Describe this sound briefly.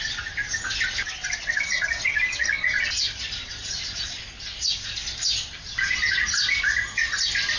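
A flock of oriental white-eyes and sparrows calling together: many sharp, high chirps overlapping.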